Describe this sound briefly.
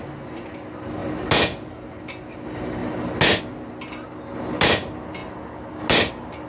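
Hand hammer striking a rail spike on an anvil during forging.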